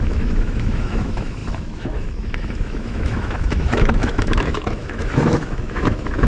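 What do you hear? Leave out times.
Canyon Spectral 29 full-suspension mountain bike descending rough dirt singletrack: tyres rolling over dirt and roots, with frequent short clicks and rattles from the bike, over a constant low rumble on the microphone.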